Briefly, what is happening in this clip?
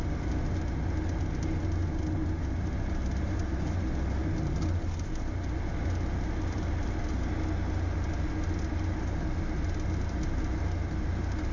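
Steady low rumble of a vehicle in motion, engine and running noise holding an even pace throughout.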